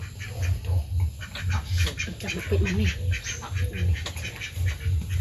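A quick run of short, clicky animal calls with a few brief pitched squeaks around the middle, over a low pulsing hum.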